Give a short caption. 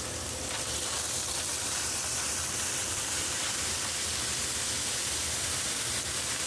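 Ground beef sizzling in hot oil in a Smithey cast-iron skillet.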